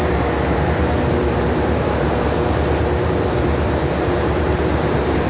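Steady low rumble on the deck of a ship at sea: wind buffeting the microphone over the hum of the ship's machinery, with a few faint steady tones in it.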